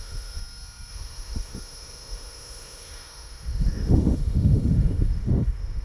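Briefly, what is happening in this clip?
Blade 200 SRX electric RC helicopter's motor and rotors whining.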